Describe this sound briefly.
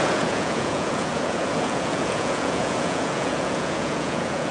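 Zambezi whitewater churning in the Boiling Pot below Victoria Falls: a steady, loud rush of turbulent water.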